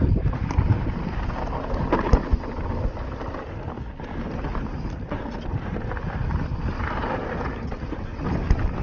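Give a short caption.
Enduro mountain bike running fast down a rough gravel trail: tyres rolling over stones and the bike rattling, with scattered sharp knocks and wind rushing over the microphone.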